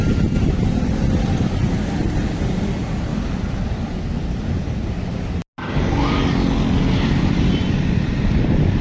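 Passing road traffic of cars, motorbikes and a bus, a steady low rumble of engines and tyres. It cuts out for an instant about five and a half seconds in, then resumes.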